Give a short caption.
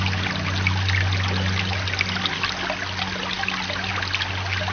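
Shallow stream trickling steadily, with a low steady hum underneath.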